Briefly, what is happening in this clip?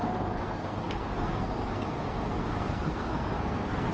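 Diesel engines of classic AEC lorries running as they drive slowly past.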